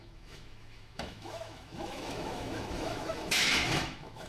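Window roller shutter worked by its pull strap: a click, then the slats rattle for about a second and a half, ending in one loud, sharp smack about three and a half seconds in.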